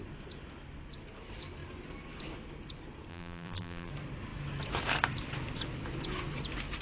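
Newly hatched cockatiel chick peeping faintly while being hand-fed: short, high, falling chirps, about two or three a second.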